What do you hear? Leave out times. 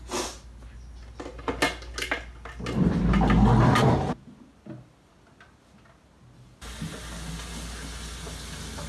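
Kitchen clean-up at a sink: dishes and utensils knocking and clattering.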